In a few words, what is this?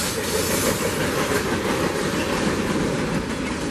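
freight train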